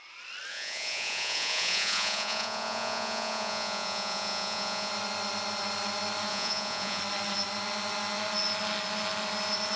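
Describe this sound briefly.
XK X380 quadcopter's brushless motors heard from the onboard camera.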